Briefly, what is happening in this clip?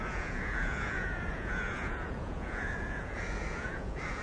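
Rooks cawing.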